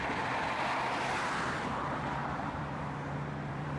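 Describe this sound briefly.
Street traffic: several vehicles pass one after another, each swelling and fading, over a low steady hum in the first part.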